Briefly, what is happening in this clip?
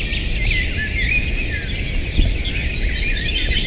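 A chorus of many small songbirds, with dense overlapping chirps and trills throughout, over a steady low background noise.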